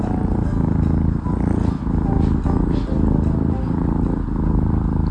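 Kitten purring steadily, a low rumble that pulses with its breathing about twice a second.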